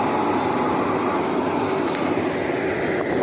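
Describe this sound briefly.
Indian Railways electric locomotives rolling past close at low speed. The sound is a steady rumble of wheels and running gear under a constant whine, easing off slightly as the train pulls away.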